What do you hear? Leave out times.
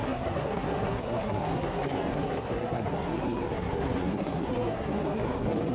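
Wind rushing across the microphone over the steady wash of ocean surf breaking and running up the beach.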